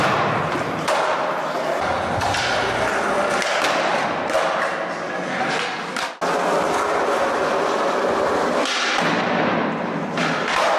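Skateboard wheels rolling on a smooth concrete floor, with several sharp clacks and thumps of tail pops, flip tricks and landings during trick combos, briefly cut off by an edit partway through.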